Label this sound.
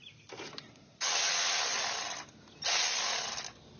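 power tool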